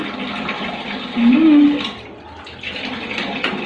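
Kitchen tap running steadily into a sink while hot boiled eggs are being peeled. A brief hummed sound from a person's voice comes about one and a half seconds in and is the loudest moment.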